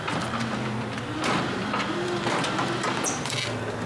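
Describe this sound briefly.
Hyster electric walk-behind pallet jack moving a loaded pallet: light clicks and rattles.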